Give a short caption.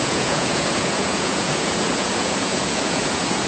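Small waterfall in a rocky jungle stream, white water pouring steadily over rocks into a pool.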